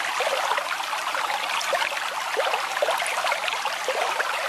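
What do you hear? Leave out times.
Babbling brook: running water splashing and trickling steadily, light and without any deep rumble.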